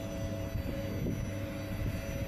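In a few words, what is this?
wind turbine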